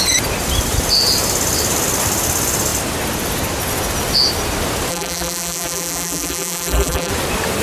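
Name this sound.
kestrel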